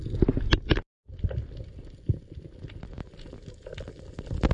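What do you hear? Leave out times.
Underwater camera audio: muffled water rushing and gurgling around the housing as a freediver moves through the water. The sound changes abruptly a few times where clips are cut together.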